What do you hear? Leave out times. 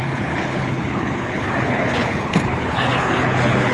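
Steady road traffic noise.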